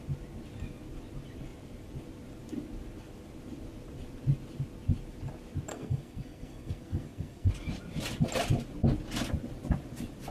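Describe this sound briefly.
Kitchen handling noise while onion rings are separated and laid on a dish: soft, irregular low thumps.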